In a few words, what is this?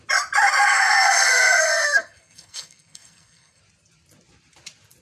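rooster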